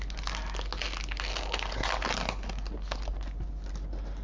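Foil wrapper of a Pokémon Sword & Shield booster pack being torn open and crinkled, busiest for the first two and a half seconds. After that come only a few light ticks as the cards are handled.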